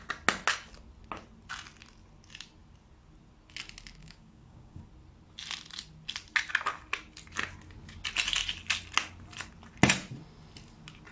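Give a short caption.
Small green plastic tins of 5.5 mm pellets being handled: lids pressed shut and tins set down and stacked, making a long string of irregular clicks and clacks with some rustling.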